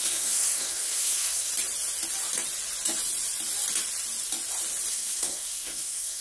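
Tomatoes, onion, garlic and green chillies sizzling in hot oil in a kadhai, a steady frying hiss. A flat metal spatula stirs them, scraping and clicking against the pan several times at irregular moments.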